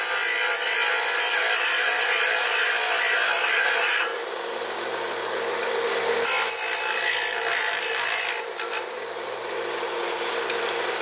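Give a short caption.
Bench disc sander running while a piece of brass tubing is pressed against the sanding disc: a rasping grind over the motor's steady hum.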